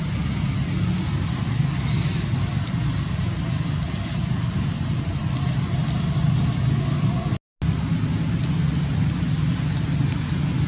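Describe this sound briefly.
Steady low engine-like hum.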